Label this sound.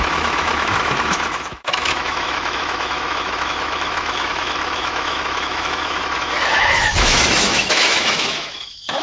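motor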